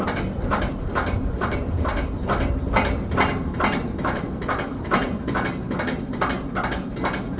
United Kingdom - King Harry Ferry
King Harry Ferry travelling across the river Fal
OKTAVA M/S + Cheap D.I.Y Contact Mic